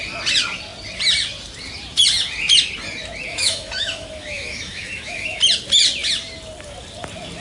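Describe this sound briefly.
Indian ringneck parakeet squawking and chattering in quick runs of short, shrill calls, with brief lulls between the runs.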